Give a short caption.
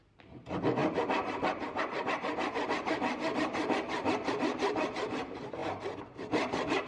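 Hand backsaw cutting through a pine board in rapid, even back-and-forth strokes.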